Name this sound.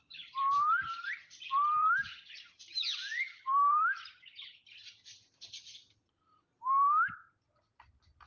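parrot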